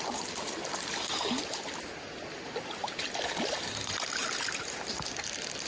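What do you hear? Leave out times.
Shallow creek water trickling and lapping at the bank.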